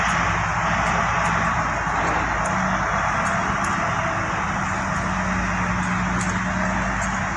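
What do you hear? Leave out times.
Heavy diesel earthmoving machines, motor scrapers and an articulated dump truck, running at a distance as a steady drone.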